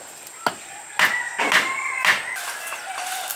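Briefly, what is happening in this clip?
A bamboo stake being driven into the ground with a bamboo mallet.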